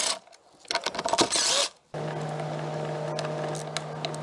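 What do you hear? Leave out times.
Cordless power driver spinning bolts out of an aluminium drop-box housing in short bursts, about eight in a row.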